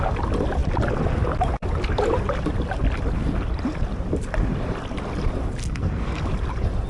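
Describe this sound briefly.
Kayak being paddled: the paddle blades dip and splash at irregular intervals and water laps at the hull, over a low steady rumble.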